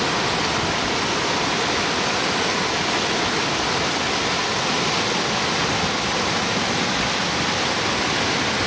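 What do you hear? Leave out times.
Flooded creek of muddy water rushing and churning over its banks, a steady, unbroken sound of fast-flowing water swollen by heavy rain.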